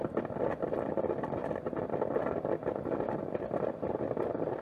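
Drip coffee maker brewing: freshly brewed coffee running in thin streams from the filter basket into the carafe, a steady, even liquid noise.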